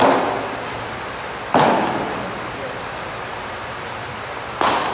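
Three sharp smacks of a baseball popping into a catcher's mitt, each ringing on briefly in a hard-walled, echoing room.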